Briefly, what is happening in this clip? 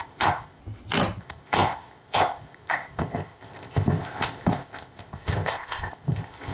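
Clear blue slime being poked, pressed and squeezed by hand, giving a string of sharp wet pops and clicks.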